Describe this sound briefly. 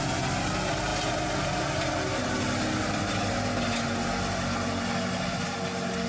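Farm tractor engine running steadily under load while pulling a disc plough through dry field soil.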